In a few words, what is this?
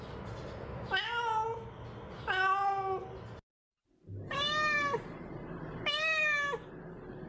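cat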